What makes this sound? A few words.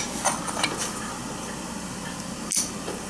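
toy parts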